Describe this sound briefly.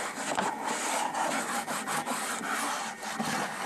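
Hand sanding block rubbed back and forth over a freshly CNC-resurfaced wooden spoil-board table, knocking off the fuzz left by the cutter.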